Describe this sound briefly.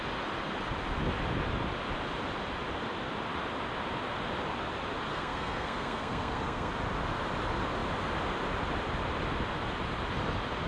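Surf breaking on a sandy beach in a steady rush, with wind buffeting the microphone in a low rumble.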